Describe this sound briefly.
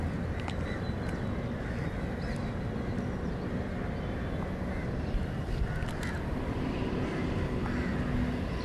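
Outdoor city ambience: a steady background hum of traffic with birds calling now and then.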